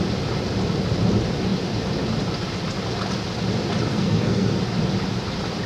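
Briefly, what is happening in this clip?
Low rumble of distant thunder that slowly dies away, over a steady hiss of rain.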